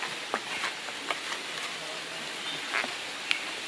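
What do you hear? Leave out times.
Steady rushing of a forest stream, with scattered short clicks and knocks over it.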